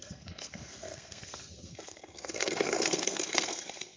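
Tea poured from a copper kettle in a thin stream into a tall travel mug, the liquid splashing into the cup. It grows louder about two and a half seconds in as the mug fills, and stops near the end.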